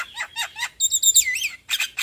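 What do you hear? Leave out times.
Young Javan myna singing in a long, rapid run of chattering notes, clicks and whistled glides, some sliding steeply downward.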